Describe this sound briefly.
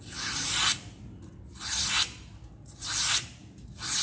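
A sharp handmade knife slicing through a thin paper slip: about eight separate strokes, each a short rasping hiss, showing how keen the edge is.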